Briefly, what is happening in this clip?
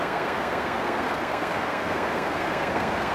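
Steady running noise of an approaching 2ES4K electric locomotive and its train of tank cars on the rails, an even hiss with a low hum underneath.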